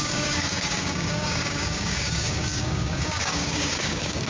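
Cordless 12-volt grass trimmer (CDGT360) running with a steady motor whine as its spinning cutting head slices through grass and weeds. Sharp ticks come through throughout, with a louder burst of crackling about three and a half seconds in and one more crack at about four seconds as the head hits stems and debris.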